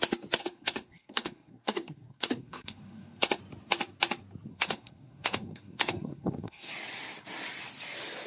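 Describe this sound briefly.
Pneumatic nail gun firing into wood, many sharp shots in quick irregular succession, some in pairs.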